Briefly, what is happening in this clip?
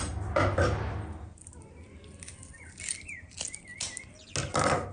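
Scattered knocks and thunks of food preparation as raw chicken drumsticks and kitchen utensils are handled, with small birds chirping now and then.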